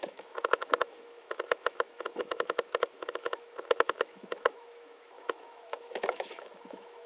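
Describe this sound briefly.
Utility knife blade carving a small wooden lure blank by hand: bursts of quick, sharp clicking cuts into the wood.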